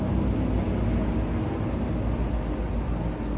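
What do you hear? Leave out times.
6000 lb electric ATV winch running under heavy load, slowly hauling a small car up by its nose, with a steady low drone.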